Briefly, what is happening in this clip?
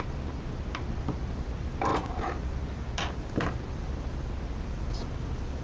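Pens being set down on a tabletop.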